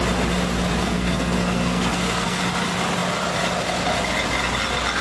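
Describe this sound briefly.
Animal-feed pellet mill running steadily: a motor hum under dense mechanical noise.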